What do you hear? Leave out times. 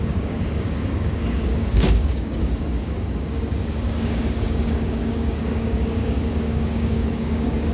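Lotte World monorail car running along its track, heard from inside the car: a steady low rumble with a constant motor hum.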